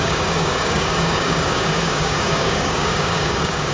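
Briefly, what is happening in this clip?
Pink noise from the Żłob Modular Entropy analog Eurorack module.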